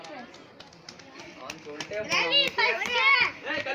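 A group of children's voices, faint and scattered at first, turning into loud, high-pitched shouting about halfway through and ending in laughter.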